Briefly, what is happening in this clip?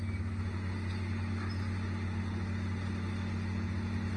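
Heavy diesel engine running steadily.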